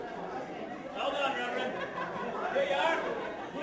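Crowd chatter: several people talking over one another in a room, with some laughter.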